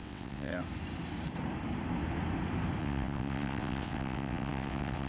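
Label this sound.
freight train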